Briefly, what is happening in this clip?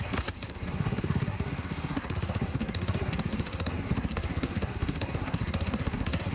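A freshly rebuilt Predator 420 single-cylinder four-stroke engine.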